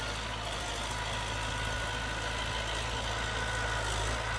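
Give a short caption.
Diesel engine of a heavy construction machine, a dump truck or bulldozer, running steadily near idle with a deep, constant rumble.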